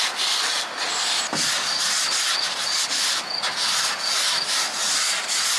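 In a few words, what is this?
rubbing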